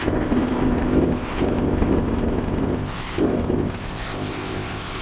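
Police rescue helicopter hovering low overhead during a hoist rescue: steady rotor and turbine sound, with a rushing rotor wash that swells and dips every second or so.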